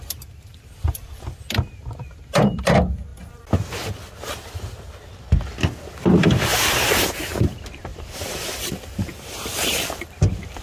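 Handling noises while unhooking a caught catfish: irregular knocks and clatters, two sharp knocks close together about two and a half seconds in, then a longer rustling scrape about halfway through.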